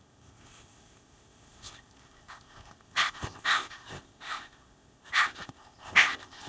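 Husky-type dog panting hard and close by, out of breath from running in deep snow: a few loud, quick breaths starting about two and a half seconds in.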